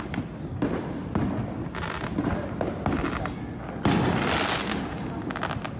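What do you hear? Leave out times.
Fireworks going off.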